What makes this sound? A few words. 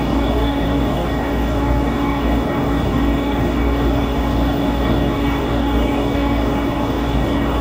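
hum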